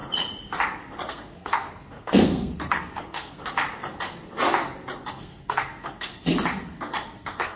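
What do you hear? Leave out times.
Table tennis ball clicking back and forth between rubber paddles and the table in a continuous practice rally, a quick, even run of sharp ticks. A few heavier low thumps come in among them.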